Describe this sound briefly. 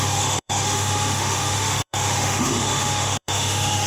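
Hydraulic straw baler's power unit running: a steady low hum from its motor, pump and cooling fan, unchanged throughout.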